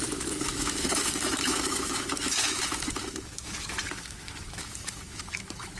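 Live crawfish being shaken out of a net into a plastic crawfish basket, shells rattling and scrabbling against the mesh and plastic in a dense run of small clicks and knocks. A low drone runs under the first half.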